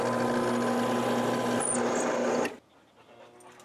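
Drill press motor running steadily with a low hum that cuts off abruptly about two-thirds of the way through. Faint light clicks follow.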